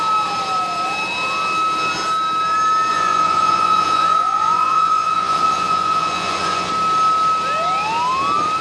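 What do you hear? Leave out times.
Emergency vehicle siren wailing, sweeping up and down in pitch several times.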